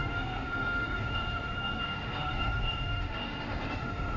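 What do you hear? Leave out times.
A rail train rumbling past in street traffic.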